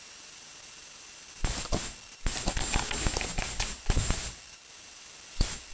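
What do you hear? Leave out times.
Scratchy rustling and knocking handling noises in irregular bursts.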